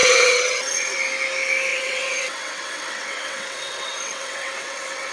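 Built-in electric pump of an OhGeni twin air mattress running in deflate mode, a steady motor hum with rushing air as it draws the air out of the mattress. The sound drops in level about half a second in and again a little later.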